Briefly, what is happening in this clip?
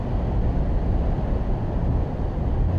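Steady wind noise on the microphone mixed with the wash of sea surf breaking on rocks, an even low rumble with no distinct events.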